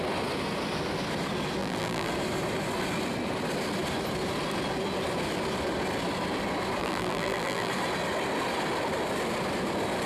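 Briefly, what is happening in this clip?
Steel-wheeled covered hopper cars of a freight train rolling past at close range: a loud, steady rolling noise of wheels on rail, with faint clicks scattered through it.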